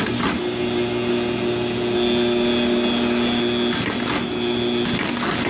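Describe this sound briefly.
Astro envelope feeder's vacuum pump switching on and running with a steady hum and whine.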